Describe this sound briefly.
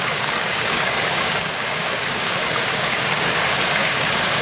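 Small stream pouring and splashing over a little cascade, a steady rush of running water.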